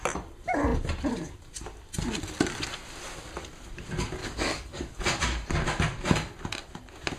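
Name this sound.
puppy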